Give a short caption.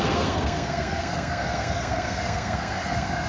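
Amtrak Acela Express high-speed electric trainset passing at speed.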